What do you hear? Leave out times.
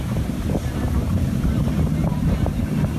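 Motorboat engine running steadily at speed, with water rushing past the hull and wind buffeting the microphone.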